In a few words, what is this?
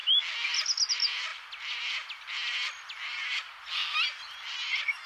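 cockatoo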